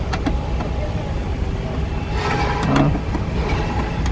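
Ratchet wrench loosening a 10 mm bolt on a car's bumper bracket: a few scattered sharp metal clicks and a short rattle about halfway through, over a low steady rumble.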